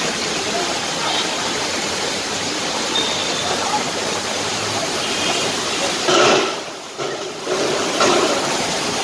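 Steady rushing noise of heavy monsoon rain and strong wind. About six and a half seconds in there is a short loud burst, followed by a brief lull.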